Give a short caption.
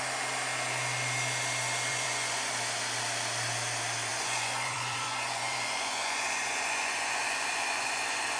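Hair dryer blowing a Dutch pour, running steadily with a high whine.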